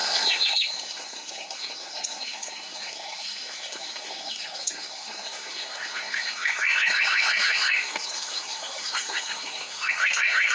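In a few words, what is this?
animal call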